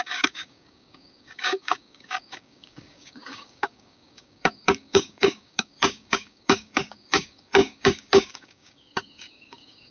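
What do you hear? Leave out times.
A machete chopping and notching a green bamboo tube.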